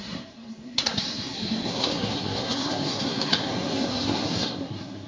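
Bath-mat rolling machine running a cycle: its belt conveyor and rollers start abruptly about a second in and run with a steady high whine and scattered ticks, dying away shortly before the end.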